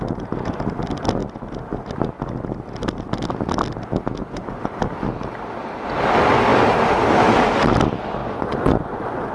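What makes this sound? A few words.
wind noise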